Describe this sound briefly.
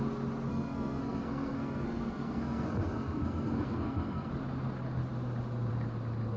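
2019 VW Golf R's turbocharged 2.0-litre four-cylinder, Stage 2 tuned, running under way with a steady engine note.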